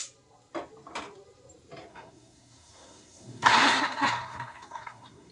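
A few knocks of a wooden spatula on a kadai, then roasted almonds, cashews, walnuts and pumpkin seeds poured from the kadai into a steel bowl in a dense rush lasting about a second, about three and a half seconds in, followed by a few small clicks as they settle.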